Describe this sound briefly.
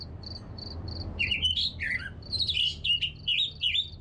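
Orange-headed thrush singing.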